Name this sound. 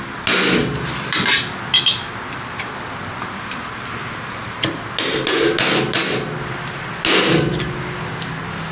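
hammer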